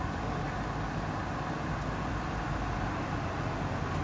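Steady, low background rumble and hiss of outdoor ambience, with no distinct events.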